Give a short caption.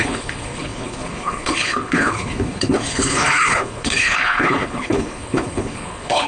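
Steel ladle stirring thick dal pakora curry in a metal kadai, scraping through the gravy and knocking against the pan several times.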